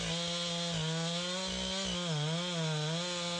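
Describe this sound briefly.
Husqvarna 372XP two-stroke chainsaw bucking logs.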